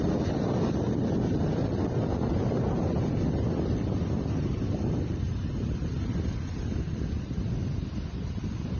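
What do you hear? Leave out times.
Wind buffeting the microphone over the low rumble of a moving vehicle, swelling and easing with a few brief lulls.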